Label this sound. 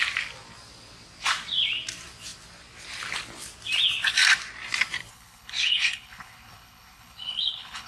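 bird, potato fork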